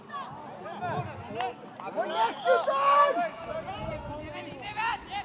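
Several voices shouting and calling out across a football pitch during open play, overlapping. The loudest shout comes about two and a half seconds in.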